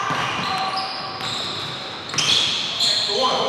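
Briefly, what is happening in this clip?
Basketball bouncing on a hardwood gym floor during a full-court game, mixed with short high squeaks of sneakers and players' shouts, all echoing in a large hall.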